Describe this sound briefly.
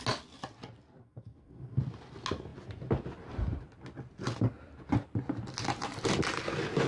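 Packing tape being cut and torn off a cardboard shipping box, with crinkling, scraping and knocks as the box is handled.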